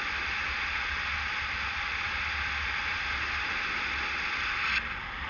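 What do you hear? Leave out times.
Steady rush of airflow over the camera microphone while flying fast under a speed wing.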